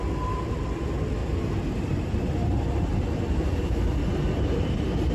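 X'Trapolis electric suburban train at the platform, its equipment giving a steady low rumble. Near the end a steady hum comes in as the train begins to pull away.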